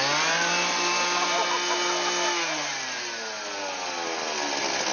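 Small petrol engine of a child's go-kart revving up, holding high revs for about two seconds, then falling back to a low idle about three seconds in.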